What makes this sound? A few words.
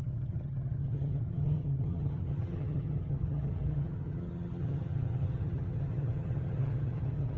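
snowmobile engine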